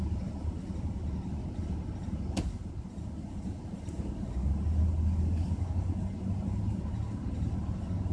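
Car engine idling, heard from inside the car's cabin as a steady low rumble that swells a little about four and a half seconds in. Two sharp ticks, about six seconds apart.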